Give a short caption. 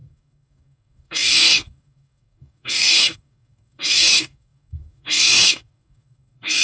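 Barn owl owlets giving rasping, hissing calls.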